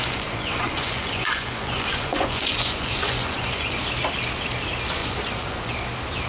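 Scattered rustling and scraping of netting being dragged over a PVC pipe frame, with one sharp click a little over a second in.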